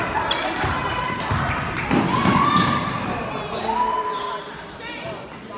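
A basketball bouncing on a gym's wooden floor during a game, mixed with shouting voices from players and spectators, in the echo of a large gym.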